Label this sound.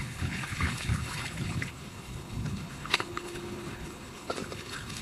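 fishing reel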